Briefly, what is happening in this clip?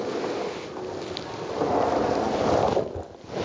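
Fabric rubbing against a clip-on lapel microphone while its wearer presses his chest down onto a person.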